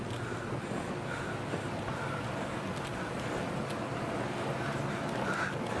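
Steady rushing hum of the electric air blower that keeps an inflatable obstacle course inflated, heard from inside it, with occasional light scuffs against the vinyl as someone climbs.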